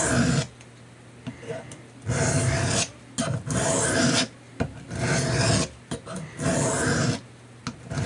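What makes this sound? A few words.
knife sharpening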